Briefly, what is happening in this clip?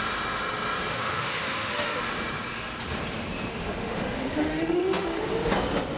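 New York City subway train departing a station.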